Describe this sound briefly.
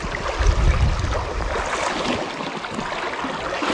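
Shallow river water running over a rocky riffle, a steady rush.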